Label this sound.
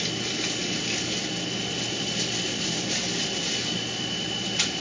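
hum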